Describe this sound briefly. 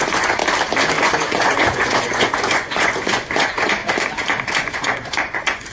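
Audience applauding, many people clapping.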